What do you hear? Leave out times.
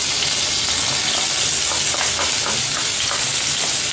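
Green chillies sizzling in hot oil in a non-stick frying pan.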